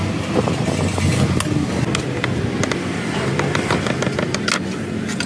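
Steady low rumble of street traffic, with scattered sharp clicks and taps of a knife on a plastic cutting board while paneer is cut; one loud click comes near the end.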